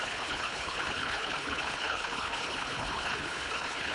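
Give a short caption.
Water in a shallow rock-lined ditch stream running steadily over stones and small step drops, a continuous splashing trickle.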